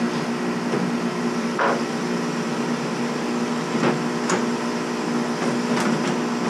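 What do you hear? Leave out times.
Steady hum of a Chinese CO2 laser cutter and its inline exhaust fan.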